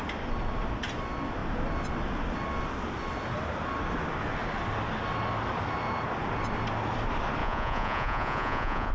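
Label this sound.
jet engine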